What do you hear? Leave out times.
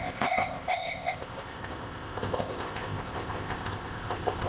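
Japanese level-crossing warning bell ringing in a steady, regular beat as a JR KiHa 66/67 diesel railcar approaches.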